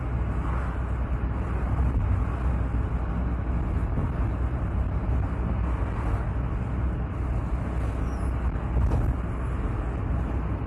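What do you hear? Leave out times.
Steady in-cab noise of a Mahindra Bolero Maxi Truck Plus pickup driving at road speed: a low engine drone mixed with tyre and wind noise.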